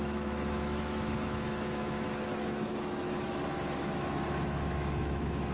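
Starcraft 6x6 ATV's engine running steadily while the machine drives along, a constant drone of several steady tones over a low rumble.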